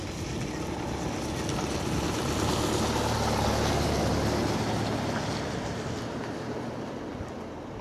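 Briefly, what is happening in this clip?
A motor vehicle passing.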